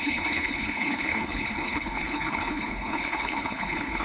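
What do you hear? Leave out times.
Race car engine and wind noise heard from inside the cabin of a stock-car-bodied land-speed car on a run, loud and steady.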